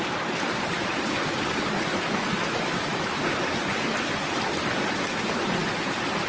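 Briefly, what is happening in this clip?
Shallow rocky forest stream running steadily.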